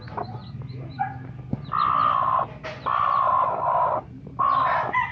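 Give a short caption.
Newly hatched chicks peeping: many short, high, falling chirps.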